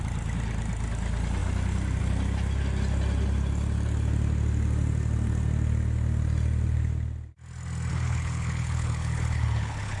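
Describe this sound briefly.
Massey Ferguson 255 tractor's four-cylinder diesel engine running hard under load as it pulls a set of field rollers.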